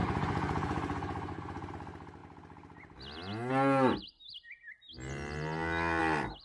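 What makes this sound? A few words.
toy motor, cattle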